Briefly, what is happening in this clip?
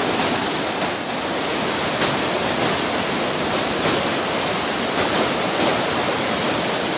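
Steady rush of river rapids.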